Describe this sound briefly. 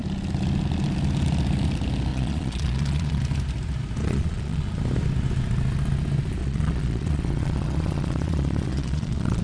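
A column of motorcycles riding past one after another, their engines running steady and loud.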